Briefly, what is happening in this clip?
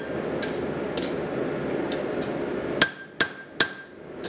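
Hand hammer striking a red-hot steel horseshoe on an anvil: about ten sharp blows at uneven spacing, each with a short metallic ring, over a steady rushing noise from the running forge.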